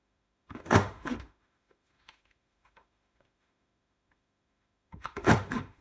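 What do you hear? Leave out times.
Creative Memories Rollercoaster border punch cutting through black cardstock.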